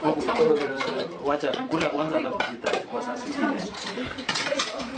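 Spoons and serving utensils clinking against plates and pots as food is dished out and eaten, with a run of sharp clinks over several voices talking at once.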